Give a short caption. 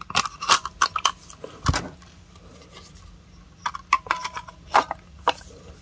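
Hands reassembling a Boss OD-1 overdrive pedal: an irregular series of sharp clicks, taps and light scrapes as the circuit board and metal housing parts are handled and fitted together.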